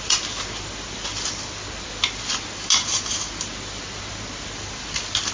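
A thin plastic bottle clicking and crackling as it is handled while string is threaded through it: a few sharp clicks, three louder ones spread about two and a half seconds apart, over near-silent room tone with a low hum.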